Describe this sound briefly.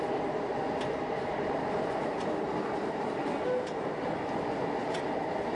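Vintage trolley running through the tunnel, its wheels rumbling steadily on the rails with occasional clicks.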